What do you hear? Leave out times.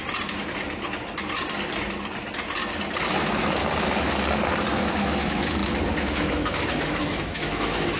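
Corrugated-box shredder with two electric motors running, its cutter shafts turning with a steady hum and rapid clatter.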